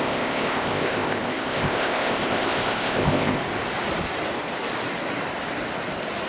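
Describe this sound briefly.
Rough sea with waves breaking and wind buffeting the microphone: a steady loud wash of noise.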